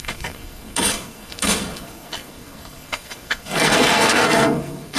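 Steel cooking grate clattering and scraping as it is handled and set back into a charcoal grill. There are a few knocks, then a long scrape about four seconds in, then a sharp metal clank near the end that leaves a brief ring.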